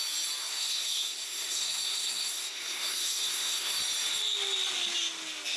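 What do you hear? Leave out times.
Angle grinder cutting through stainless steel expanded metal lath.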